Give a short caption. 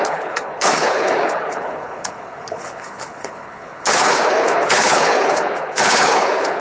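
M16-pattern rifle firing.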